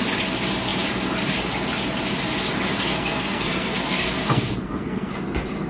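Kitchen sink faucet running in a steady hiss while hands are washed under it. It is shut off with a light knock a little over four and a half seconds in.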